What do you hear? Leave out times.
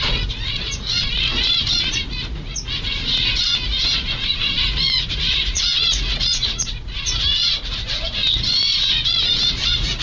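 Zebra finches chirping.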